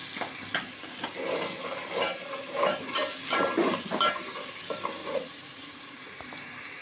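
Metal ladle stirring peas frying in oil in a metal pot, with irregular scraping and clinking against the pot over a sizzle. The stirring stops about three quarters of the way through, leaving a quieter steady sizzle.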